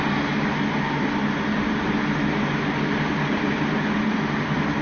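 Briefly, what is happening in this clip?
Odakyu 3000 series electric train with Mitsubishi IGBT VVVF drive, running at a steady pace, heard as a continuous rumble with a low hum and no rising or falling motor whine.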